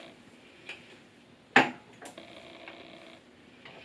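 A few light clicks and taps of small dropper bottles being handled on a counter, the sharpest about two seconds in.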